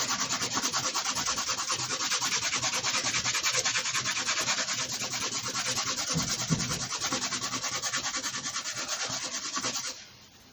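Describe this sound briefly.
Pencil scribbling rapidly back and forth on a sheet of paper, shading a dense patch of strokes.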